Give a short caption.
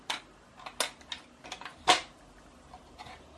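Sharp metal clicks and clacks from an LGA1200 CPU socket's steel load plate and retention lever as they are pressed down and latched over the CPU. A quick irregular run of clicks.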